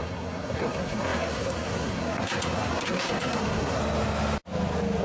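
Komatsu PC200 long-reach excavator's diesel engine running with a steady whine, while the bucket scrapes and knocks against the soil of the bank a few times. The sound drops out for an instant near the end.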